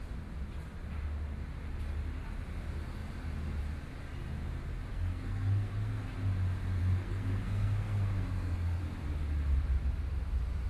Sec., Zhongshan N. Rd., Zhongshan Dist. - in the Park
in the Park, Binaural recordings, Zoom H4n+ Soundman OKM II
6 February 2014, 13:05